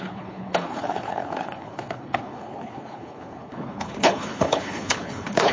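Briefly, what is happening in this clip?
Skateboard wheels rolling on concrete, with several sharp clacks of the board hitting the ground.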